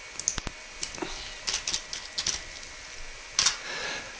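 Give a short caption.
Computer keyboard typing and mouse clicks: a short run of keystrokes and a few separate clicks over a steady background hiss.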